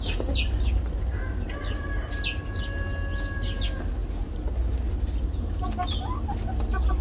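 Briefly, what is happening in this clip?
Chickens clucking, with many short, high, falling chirps scattered throughout, over a steady low rumble.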